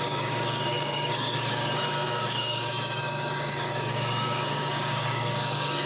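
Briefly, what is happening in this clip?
Table saw running steadily while ripping a thin strip from a board.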